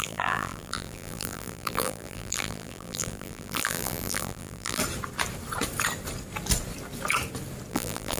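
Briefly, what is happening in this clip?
A person biting and chewing food close to the microphone.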